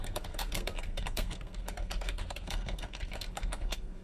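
Typing on a computer keyboard: a quick, steady run of key clicks over a faint low hum.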